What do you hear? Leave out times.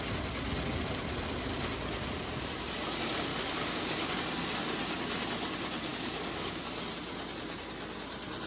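Tractor-driven grain auger running steadily, with the tractor engine and the rush of grain seed pouring from the auger into a grain drill's hopper.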